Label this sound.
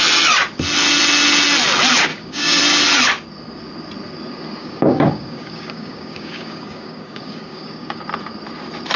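cordless drill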